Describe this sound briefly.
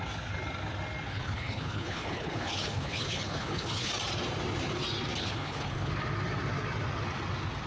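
Heavy diesel construction machinery running.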